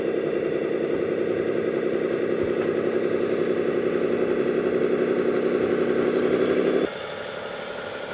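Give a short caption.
Radio-controlled Caterpillar D10T scale model bulldozer running steadily as it pushes soil.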